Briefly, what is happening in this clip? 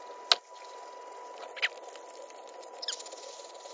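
Garden hose water spraying and pattering on landscape rocks, a steady hiss.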